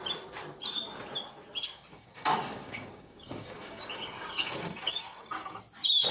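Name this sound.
songbird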